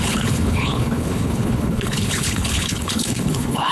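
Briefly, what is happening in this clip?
Hands working through wet mud and shallow water: wet sloshing and squelching with scattered small clicks.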